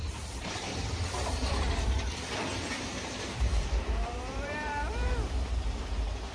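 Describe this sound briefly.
Big Thunder Mountain Railroad mine-train roller coaster running through its tunnels.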